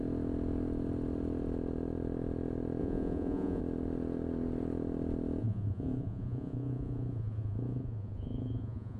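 Honda CB150R's single-cylinder engine through an aftermarket SC Project titanium racing exhaust, heard from the rider's seat: a steady cruising note for about six seconds, then a drop to a lower, uneven, pulsing note as the throttle is rolled off.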